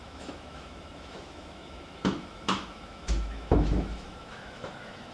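A door being handled and opened: a few sharp clicks and knocks of the handle and latch, then a couple of heavy low thuds, over a steady low hum.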